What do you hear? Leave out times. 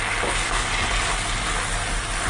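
Minced beef and chopped vegetables sizzling in a frying pan over high heat, stirred now and then. There is a steady hiss, with occasional sharp clicks of the stirring utensil against the pan.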